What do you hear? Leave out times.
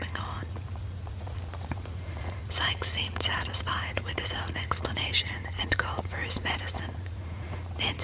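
A person reading aloud in a whisper, in short phrases with brief pauses, over a steady low hum.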